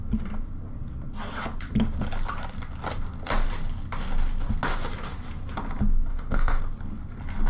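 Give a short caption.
Plastic wrapping being torn off a box of Panini Recon basketball cards and the packs inside handled and opened.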